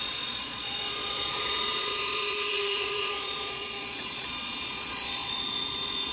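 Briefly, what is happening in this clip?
A eufy HomeVac H11 cordless handheld vacuum running with a steady high motor whine, its level swelling a little as it works.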